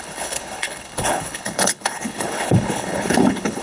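Clicks, knocks and rustling of things being handled inside a van's cabin, with about four sharper knocks spread through.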